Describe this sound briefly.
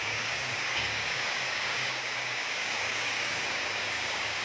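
Heavy rain hissing steadily, with the low steady hum of a diesel dump truck's engine running under it while the bed is tipped.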